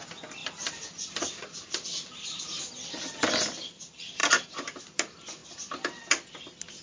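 Irregular clicks and knocks of the HP LaserJet 1300's plastic side cover as it is pressed and snapped onto the printer's metal frame by hand, with the sharpest knocks about halfway through and near the end.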